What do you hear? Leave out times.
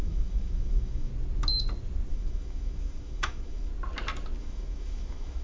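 Scattered light clicks and taps of hands on a bare PS4 SAC-001 mainboard.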